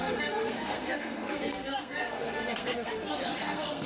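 Chatter of several people talking, with a few sharp knife chops on a wooden chopping block.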